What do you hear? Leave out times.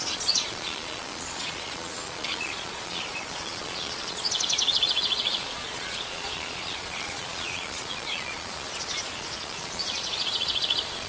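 Small birds calling in the background.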